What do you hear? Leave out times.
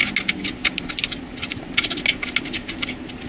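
Quick, light clicks and ticks of a hand tool working the screws out of a desktop CNC mill's spindle mount, with small metal parts being handled.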